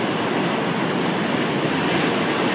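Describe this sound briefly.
Atlantic surf breaking and washing over rocky shore ledges.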